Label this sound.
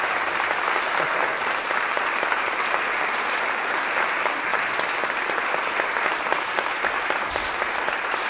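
applause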